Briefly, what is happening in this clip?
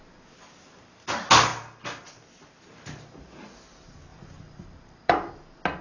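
Knocks and clunks of a stainless steel pot and a portable gas stove being moved and set down on a wooden table.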